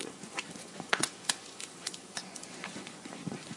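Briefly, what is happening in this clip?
Corgi puppy tugging and biting at a plush toy held in a hand.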